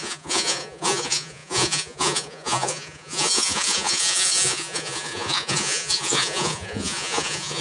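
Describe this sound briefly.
Hands pressing and kneading thick slime, making many small irregular clicks, pops and squishes.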